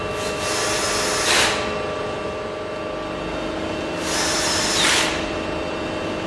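Cordless drill-driver run twice, each run about a second long and ending in a brief louder burst, driving the screws that bolt a pump's split suction chamber back together. A steady faint hum runs underneath.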